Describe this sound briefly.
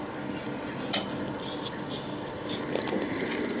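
Small metal clicks, taps and scrapes of hands working on die-cast Matchbox Volkswagen Camper bodies, including a drill bit turned by hand to scrape out a damaged windshield opening. The clicks are irregular.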